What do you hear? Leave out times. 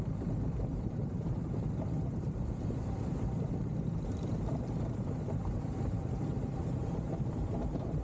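A vehicle engine running steadily with a low rumble that holds the same level throughout.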